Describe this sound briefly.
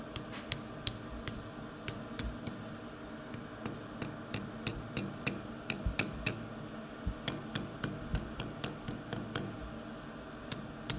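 Light hammer blows on a thin strip of hot metal laid over the edge of an anvil, with a short ring after each strike.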